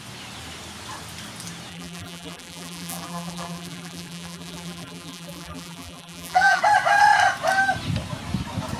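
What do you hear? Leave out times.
A rooster crowing.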